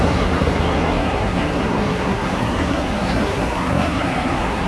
Birds singing, Sound of the waves
Zoom H2n MS +XY